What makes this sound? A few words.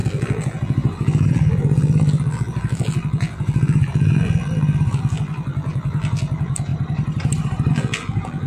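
motorcycle engine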